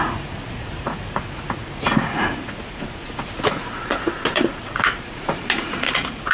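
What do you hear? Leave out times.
Light, irregular clicks of square resin diamond-painting drills being tapped down onto the adhesive canvas with an applicator pen.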